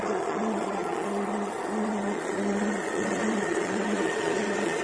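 SUNLU S9 Plus 3D printer printing: its stepper motors hum in a regular back-and-forth rhythm, about three strokes every two seconds, over a steady whir.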